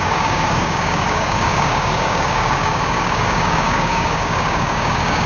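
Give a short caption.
Diesel engines of fire trucks and an ambulance running as they roll slowly past at close range, with a steady hiss over the engine noise.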